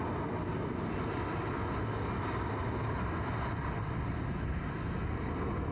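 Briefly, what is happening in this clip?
Airbus A320's jet engines running as the airliner taxis onto the runway: a loud, steady jet noise with a whine in it.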